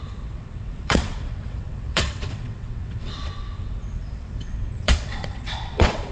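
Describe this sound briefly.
Five sharp knocks at uneven intervals.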